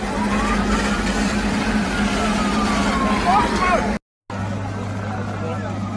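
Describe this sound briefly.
Outdoor noise with faint voices of onlookers over a steady low hum.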